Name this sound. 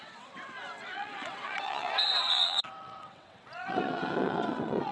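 shouting voices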